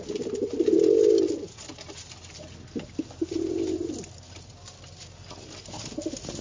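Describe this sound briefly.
Domestic pigeons cooing over and over, several birds overlapping in low, rolling calls.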